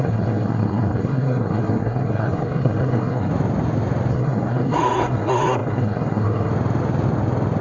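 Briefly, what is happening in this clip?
Steady engine and road noise from a moving vehicle.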